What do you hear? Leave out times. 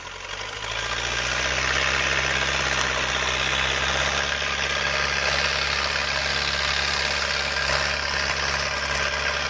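MTZ 820.2 (Belarus) tractor's four-cylinder diesel engine pulling a plough.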